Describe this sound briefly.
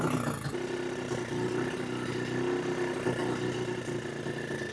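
Yamaha TT-R90's small air-cooled four-stroke single-cylinder engine running unevenly.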